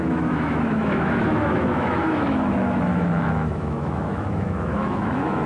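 Racing car engines passing at speed, one after another; the engine note drops in pitch as a car goes by, and another rises and falls near the end.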